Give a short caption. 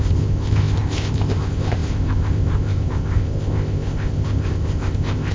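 Gua sha scraping tool stroked hard and fast over the skin of the back and shoulder, a scratchy rubbing in many short, irregular strokes, over a steady low hum.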